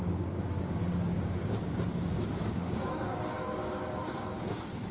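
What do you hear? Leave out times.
BNSF freight train rolling past close by.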